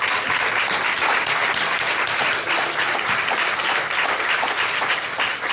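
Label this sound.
applause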